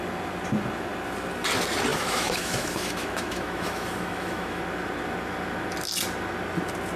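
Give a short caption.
Hands rustling the mesh fabric and cloth lining a box of apples while lifting the fruit out: a few short rustles.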